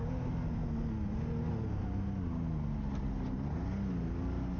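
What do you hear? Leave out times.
Can-Am Maverick side-by-side's 240-horsepower turbocharged engine running hard under load off-road, its pitch rising and falling several times as the throttle is worked, over a heavy low rumble from the drivetrain and terrain.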